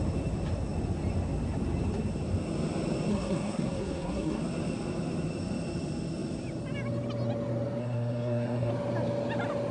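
Steady whine and rumble of aircraft engines on an airport apron. The pitch of the hum changes suddenly about six and a half seconds in, from high whines to a lower steady drone.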